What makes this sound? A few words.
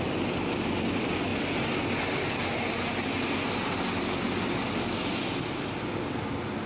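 truck engine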